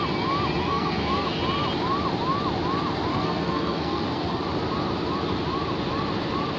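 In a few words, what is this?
ambulance siren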